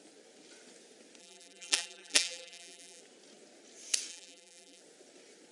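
Three sharp hand claps from sumo wrestlers squatting in the ring for the pre-bout ritual: two close together about one and a half seconds in, a third about two seconds later. A low arena crowd murmur lies under them.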